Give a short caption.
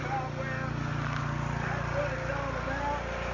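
Small-engine pressure washer running steadily under the hiss of its water spray.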